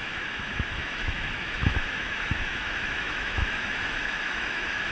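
Shallow river water rushing steadily over a rocky riffle, with a few soft low thumps.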